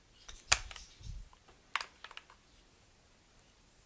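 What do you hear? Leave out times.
Sharp, scattered clicks and taps of small plastic parts being handled: a model-aircraft servo and its plug connector, with a few dull low thumps in between.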